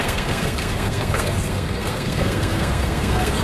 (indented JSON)
{
  "title": "Lisbon, Electrico - sound drive",
  "date": "2010-07-03 12:00:00",
  "description": "ambience in tram electrico nr.28 while driving through the city. binaural, use headphones",
  "latitude": "38.71",
  "longitude": "-9.13",
  "altitude": "69",
  "timezone": "Europe/Lisbon"
}